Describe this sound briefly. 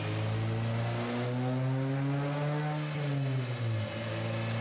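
Honda Civic's four-cylinder engine running hard on a chassis dyno with the front wheels spinning on the rollers.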